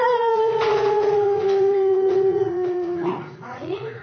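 A toddler's play-acted cry: one long vocal note held for about three seconds, slowly falling in pitch, then breaking off.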